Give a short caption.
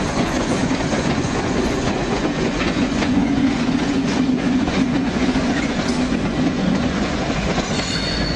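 Railway coaches rolling past close by, wheels clacking over the rail joints.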